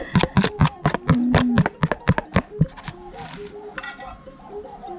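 Metal spoon beating egg yolks in a plastic basin: quick clinking strokes against the bowl, about five a second, that stop just under three seconds in.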